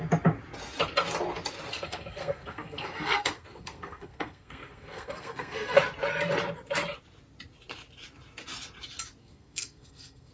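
Light clicking and rubbing of items being handled on a workbench, dying down to a few scattered faint ticks about seven seconds in.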